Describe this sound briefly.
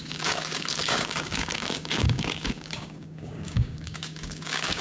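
Plastic and foil wrapping on sealed baseball card boxes and packs being torn open and crinkled.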